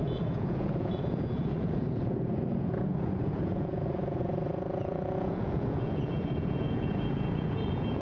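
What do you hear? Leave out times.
Motorcycle engines running steadily at low speed as a group of riders moves off together, with voices in the background.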